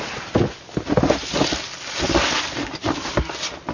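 Conifer boughs rustling and packed snow crunching as the boughs are handled and laid down on a snow floor: a dense run of irregular crackles and crunches.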